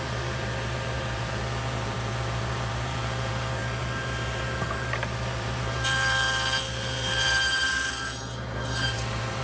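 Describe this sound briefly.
Electric power saw running with a steady motor hum, cutting a dado into a wooden framing piece. The blade bites into the wood in four louder, hissing passes over the hum.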